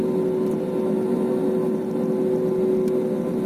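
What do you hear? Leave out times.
Jet airliner's engines at idle while taxiing, heard from inside the passenger cabin as a steady drone with two steady hum notes that do not change in pitch.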